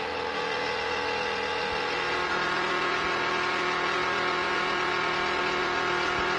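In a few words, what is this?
engine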